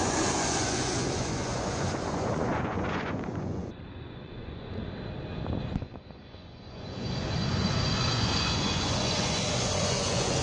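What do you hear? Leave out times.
Twin-engine jet airliners on final approach, passing low overhead one after another: each one's engine roar and high whine swells and fades as it goes over. The sound breaks off abruptly at cuts between clips.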